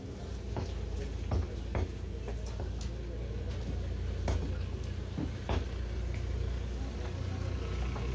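Steady low rumble of street traffic, with a few sharp taps and foil crinkles as marinated fish pieces are pressed and arranged on aluminium foil.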